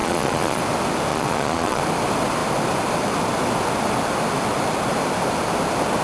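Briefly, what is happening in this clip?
A steady, unbroken rushing noise with no changes.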